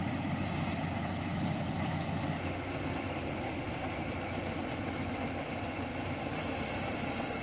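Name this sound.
combine harvester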